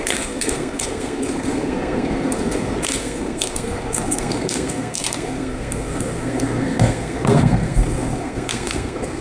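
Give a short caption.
A foil wafer wrapper crinkling and crackling in the hands as it is cut open and the wafer is taken out.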